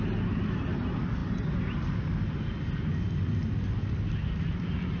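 Wind buffeting the microphone: a steady low rumble that stays at much the same level throughout.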